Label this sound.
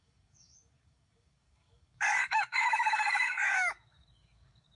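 rooster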